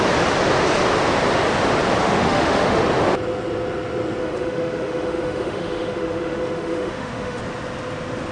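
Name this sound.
wind and waves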